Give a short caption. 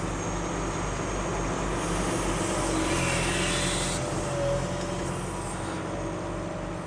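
Diesel engine of a John Deere backhoe running steadily.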